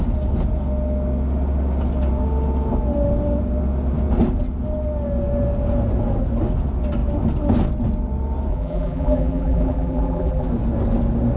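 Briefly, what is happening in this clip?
Skid steer loader engine running steadily, heard from inside the cab, as its bucket grades dirt and stones, with a few sharp knocks along the way.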